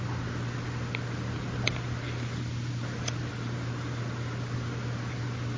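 Steady low mechanical hum, with a few faint, short high ticks about one, two and three seconds in.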